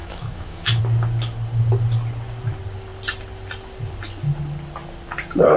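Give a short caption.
Close-up eating sounds of a soft steamed bun (hoppang) being chewed: irregular wet mouth clicks and smacks.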